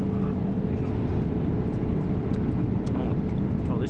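Steady low roar of a jet airliner cabin in flight, with a faint steady hum running through it.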